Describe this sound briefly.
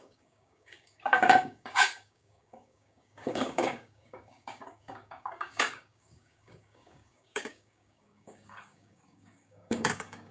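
Kitchen knife slicing a root on a wooden cutting board: irregular sharp taps of the blade on the board.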